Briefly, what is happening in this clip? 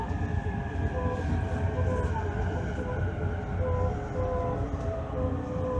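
E531 series electric train running on the line, heard from inside a passenger car: a steady low rumble with faint humming motor tones above it.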